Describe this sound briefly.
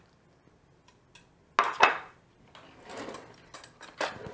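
Metal spatula clinking and scraping against a glass baking dish and a plate while lasagna is served.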